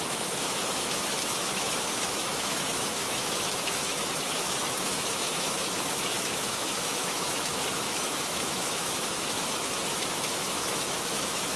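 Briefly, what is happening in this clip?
Heavy rain falling steadily: an even, unbroken hiss of many drops.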